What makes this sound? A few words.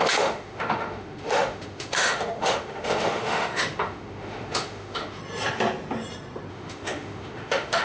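toy steam engine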